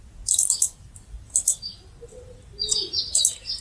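Small birds chirping in the background: three short bursts of high chirps, about half a second in, in the middle and near the end.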